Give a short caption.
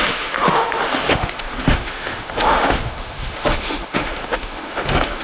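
Mountain bike ridden over a rough, stony trail: tyres rolling on rock and loose stones, the bike rattling and knocking over the bumps, with low rumble on the microphone.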